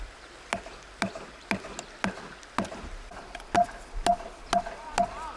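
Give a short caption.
Wooden stick knocking on the top of a bamboo post, driving the post into the ground.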